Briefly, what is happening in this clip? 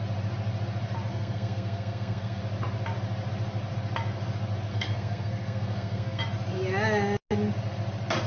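Steady hum of a kitchen range hood fan over the stove.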